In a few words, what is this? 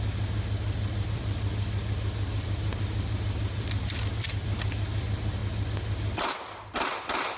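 pistol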